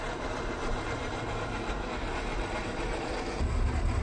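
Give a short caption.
Small electric RC crawler driving over gravel: the motor and gearbox whine with a steady noisy rumble of the tyres on the ground.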